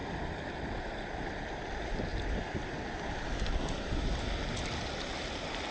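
Steady rushing of flowing stream water mixed with wind buffeting the microphone, a deep uneven rumble that swells a little about three and a half seconds in.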